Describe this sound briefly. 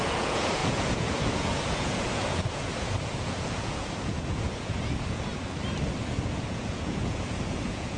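Ocean surf washing onto the beach, with wind buffeting the camcorder microphone.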